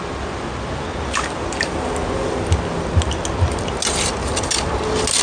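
Scattered sharp clicks and rustles, more frequent and louder toward the end: handling noise as an angler lifts a pole rod and takes the line and a small hooked lambari in hand.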